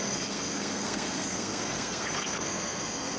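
Steady, high-pitched insect chorus (crickets or cicadas) buzzing continuously, with a few faint short ticks about two and a half seconds in.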